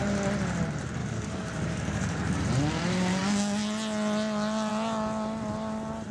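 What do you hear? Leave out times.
Autocross race cars' engines running hard on the dirt circuit.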